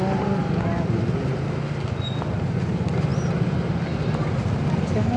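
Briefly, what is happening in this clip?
Motorcycle engine running steadily at low speed while riding, with a low hum throughout.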